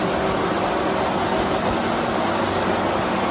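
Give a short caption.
Machinery of a stainless steel wire annealing line running: a steady mechanical din from the wire take-up and winding machines, with a few held hum tones over a broad noise.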